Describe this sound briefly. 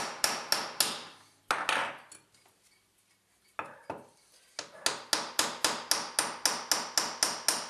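Rapid light hammer blows on a steel punch, peening a brass bush into a clock mainspring barrel to rivet it in and work-harden the brass.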